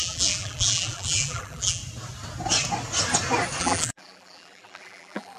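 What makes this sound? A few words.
monkey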